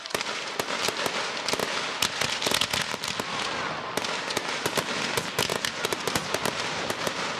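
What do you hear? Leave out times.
Aerial firework shells bursting in a dense, continuous barrage of rapid bangs and crackle.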